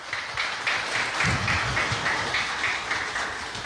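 Audience applauding, building up in the first second and slowly tapering off toward the end.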